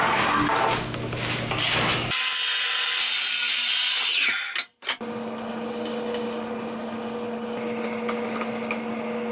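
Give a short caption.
Woodshop sounds in short cut-together segments, the longest a band saw resawing a walnut board on edge: a steady machine hum with a higher whine that wavers in pitch as the blade cuts.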